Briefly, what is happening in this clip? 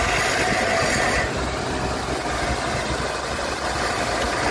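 Diesel engines running steadily: a Komatsu PC120 hydraulic excavator working its grapple, with a farm tractor's engine alongside.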